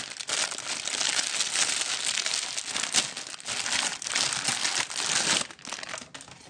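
Clear plastic bag crinkling as it is handled and opened to pull out a bundle of modular power-supply cables. The crinkling stops about five and a half seconds in, leaving a few light clicks of the cables being handled.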